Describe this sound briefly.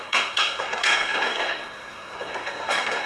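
Metal clicks, knocks and scraping as an alternator is worked into its mounting bracket on an engine and its bolts are fitted, ending with a sharp click.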